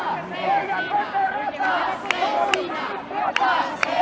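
Crowd of protesters shouting, many voices at once, with several sharp cracks in the second half.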